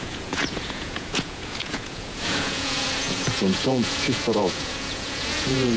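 Quadcopter drone flying overhead, its propellers giving a thin, high buzz that sets in a little under two and a half seconds in and carries on.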